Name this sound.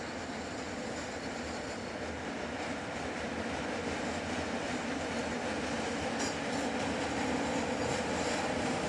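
freight train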